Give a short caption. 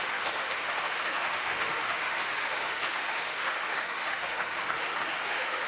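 A crowd applauding: dense, steady clapping from the audience and the choir members.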